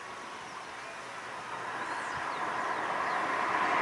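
A road vehicle approaching along the road, its noise growing steadily louder. Faint bird chirps sound in the first half.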